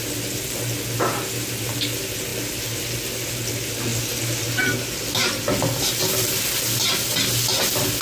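Shrimp and onions sizzling in a hot wok, with a steady low hum underneath. About five and a half seconds in, a spatula starts stirring, scraping and clacking against the wok.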